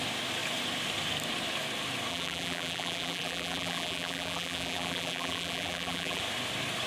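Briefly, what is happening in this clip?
Screw-press dewatering machine running steadily, a continuous mechanical hum with a low drone, as it squeezes cattle-manure slurry into solid fibre.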